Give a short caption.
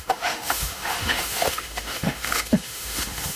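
A man grunting and breathing hard with effort as he forces his body back out of a narrow hole in a stone wall, with scraping and rustling of clothes against stone and grass.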